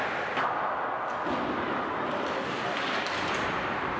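Ice hockey play in an arena: a steady rink din with several sharp knocks and thuds, the loudest about half a second in, from the puck, sticks and players hitting the boards.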